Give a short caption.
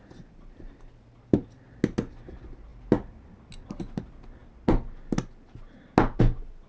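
LEGO plastic bricks being pressed and snapped together by hand.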